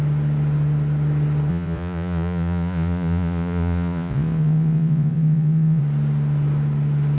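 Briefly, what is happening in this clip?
BMW E46 M3's straight-six with a BimmerWorld race exhaust and resonator droning steadily at highway cruise, heard from inside the stripped-out cabin: one constant low note with road noise over it.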